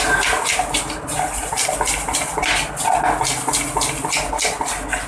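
A hand mixing prawns through a wet egg-and-flour batter in a bowl: irregular squelching and slapping strokes several times a second, one louder about two and a half seconds in.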